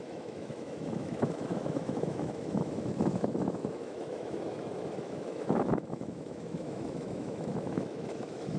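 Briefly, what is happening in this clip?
Longboard rolling down smooth asphalt: a steady rumble from the wheels, with a few sharp clicks along the way.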